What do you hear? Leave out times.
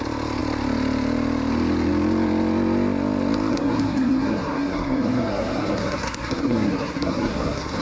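Two-stroke TBI enduro motorcycle being ridden during its break-in, the engine pitch rising and falling with the throttle and dropping away briefly several times as the throttle is closed.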